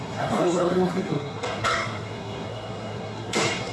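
Tableware handled during a meal: two small clicks early on, then one sharp clack near the end, the loudest sound here. Brief low talk comes before them.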